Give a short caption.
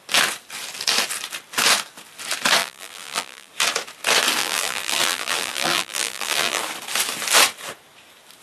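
Black plastic wrapping on a long parcel being slit with a knife and pulled open: crackling and crinkling of the plastic.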